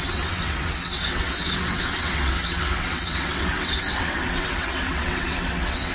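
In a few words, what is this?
bird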